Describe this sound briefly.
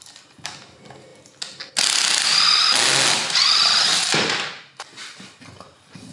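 Small electric screwdriver running in two bursts.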